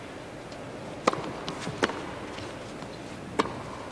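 A tennis ball knocked three times, sharply and briefly: twice about a second in, then once more near the end, the pattern of bounces before a serve and the serve itself. Under it runs the low steady hush of an indoor arena crowd.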